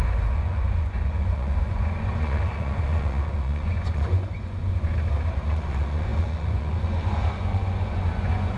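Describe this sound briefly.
Drift car's engine running at low revs as the car rolls slowly, heard from a camera mounted on the car itself, so the sound is a muffled, heavy low drone.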